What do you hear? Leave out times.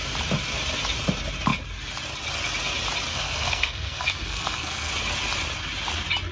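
Remote-control stunt car with multi-roller wheels driving on floor tiles: its small electric gear motors whir with a fast gear-like ticking, and there are scattered light clicks.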